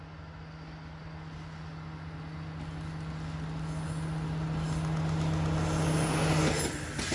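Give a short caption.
DD51 diesel-hydraulic locomotive, with its twin V12 diesel engines, approaching and passing close by.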